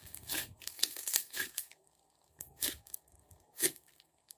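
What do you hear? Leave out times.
Hands stretching, folding and pressing a large mass of glossy glitter slime: sticky squelches with sharp, irregular pops and clicks as trapped air pockets burst.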